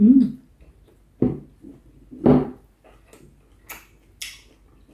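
Close-up eating noises while chewing with the mouth full: a few separate chewing and mouth sounds, the loudest about halfway through, then two short crisp lip smacks near the end.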